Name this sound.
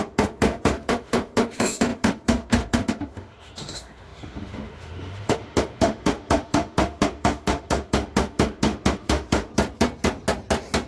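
metal knocking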